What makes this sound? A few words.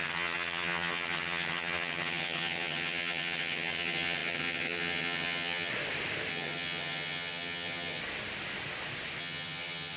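waterfall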